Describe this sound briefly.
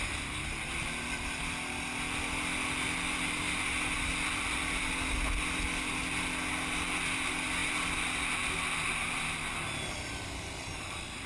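Quad bike (ATV) engine running under way on a dirt trail.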